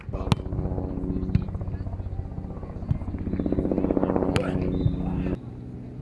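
A motor running with a steady low hum and rapid pulsing, growing louder and then cutting off abruptly about five seconds in. A few sharp smacks sound over it.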